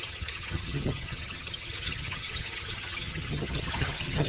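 Steady trickle of water in a boat livewell, with water sloshing and splashing about a second in and again near the end as hands reach in and grab a lively smallmouth bass.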